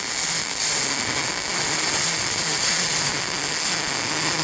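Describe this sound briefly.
MIG welding arc on aluminum, 0.035 in 4043 wire in straight DC with no pulse.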